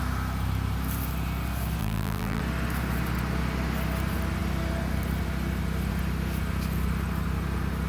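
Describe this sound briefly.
Steady low hum throughout, with faint scattered rustling and scraping of a gloved hand working onion sets into loose garden soil.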